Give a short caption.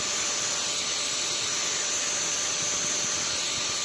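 Angle grinder with a thin cut-off disc running with a steady whine as it grinds V-grooves along cracks in an ABS plastic panel, beveling them for plastic welding.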